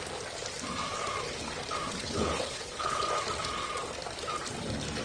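Water running from a tap into a bathtub, a steady splashing hiss, with short high-pitched tones coming and going over it.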